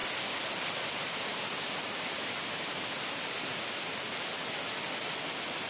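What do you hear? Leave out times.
Small waterfall cascading over rocks.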